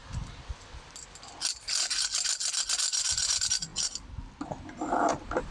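Hand file rasping in quick strokes against a steel chain link for about two seconds, followed a second later by a single sharp knock.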